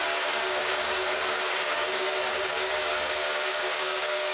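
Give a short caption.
Hot rod pulling tractor's engine running loud and steady, its pitch shifting only slightly, echoing in an indoor arena.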